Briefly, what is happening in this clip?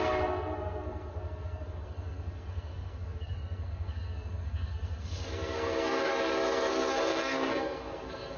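Diesel freight locomotives sounding their air horns, six blasts of varying length.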